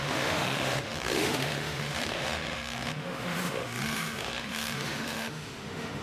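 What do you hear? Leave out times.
Racing quad bike engines revving, the pitch rising and falling with the throttle.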